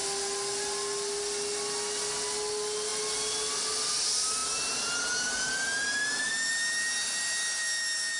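Turbofan jet engine running on a test stand in a test cell: a steady roar with a high whine that climbs in pitch over the first seven seconds as the engine spools up, then holds steady.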